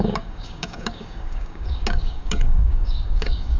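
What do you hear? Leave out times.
Hen's eggs being cracked on the rim of a ceramic bowl, sharp cracks at irregular intervals, with chickens clucking in the background.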